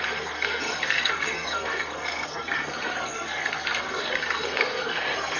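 Truck-mounted borewell drilling rig running: a steady mechanical noise over a low, even hum.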